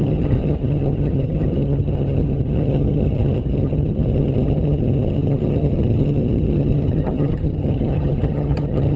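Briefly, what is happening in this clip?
Ford Ranger pre-runner driving on a dirt trail: engine running under a steady rumble of tyres, suspension and chassis rattle over rough ground, with wind on a hood-mounted camera.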